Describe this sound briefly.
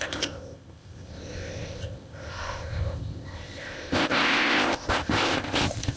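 Bedding rustling and scraping as a calico cat wrestles with a string and a hand.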